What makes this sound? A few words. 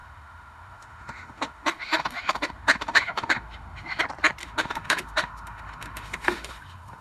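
duck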